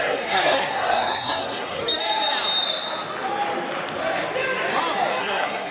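Echoing gymnasium crowd noise: many overlapping voices talking and calling out during a wrestling bout. Two short, steady high tones sound about half a second in and again about one and a half seconds in.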